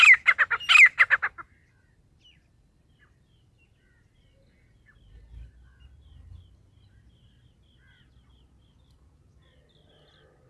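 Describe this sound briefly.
Francolin (teetar) calling.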